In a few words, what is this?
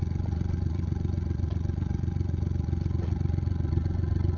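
car engine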